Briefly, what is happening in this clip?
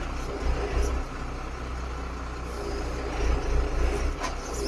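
MAN TGM 18.340 truck's six-cylinder diesel running with a steady low hum while its loader crane works the boom.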